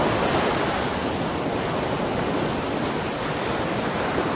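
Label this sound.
ocean waves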